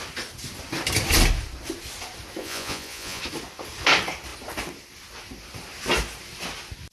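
A few sharp knocks and thumps over a low rumble, like a door or fitting being moved: the loudest about a second in, then two more about three and five seconds in.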